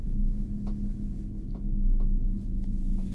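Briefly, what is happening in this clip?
Steady low hum and rumble inside a moving cable car gondola cabin, with a few faint clicks.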